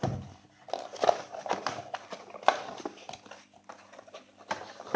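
Cardboard box of a Bluetooth speaker being handled and opened: irregular taps, knocks and scrapes of cardboard against the tabletop, with rustling as the flap is pulled open.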